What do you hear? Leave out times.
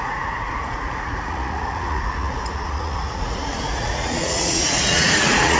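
City buses and road traffic at a busy roadside bus stop: bus engines running close by, swelling louder as buses move off or pass, over a steady traffic noise.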